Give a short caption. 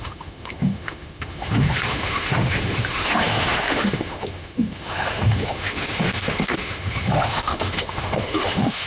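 Water lapping and sloshing against a drifting boat's hull.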